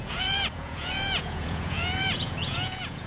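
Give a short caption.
A koak-kaok bird (a friarbird), still untrained, calling over and over in short arched notes that rise and fall.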